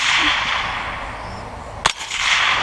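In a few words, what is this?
rifle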